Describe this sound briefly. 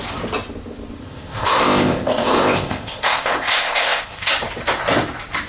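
Rummaging through tools off-camera: hard objects clattering and knocking together in several bursts, with quieter stretches between them.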